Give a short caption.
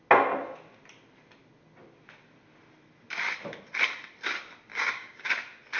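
Seasoning being added to a bowl of flour.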